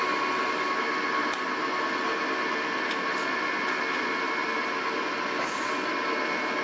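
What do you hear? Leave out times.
CNC milling machine drilling the case-stud holes in an air-cooled VW engine case.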